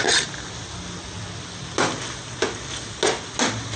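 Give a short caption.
Metal spoon clinking and scraping against a metal cooking pot while stirring rice into chicken and vegetables: about a dozen sharp, irregular knocks.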